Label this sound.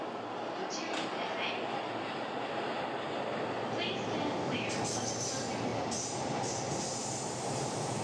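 train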